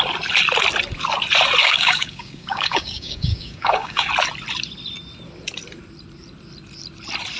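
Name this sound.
splashing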